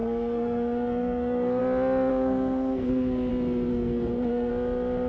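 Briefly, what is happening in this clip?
Yamaha R6 inline-four engine, heard through an Akrapovic Evolution Racing exhaust while riding. It holds a high, loud note whose pitch climbs and falls slowly as the revs change, with a few brief dips along the way.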